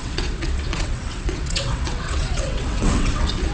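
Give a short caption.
Close-up eating sounds: chewing and small wet mouth clicks, with fingers squishing and gathering rice and jengkol curry in a stone mortar.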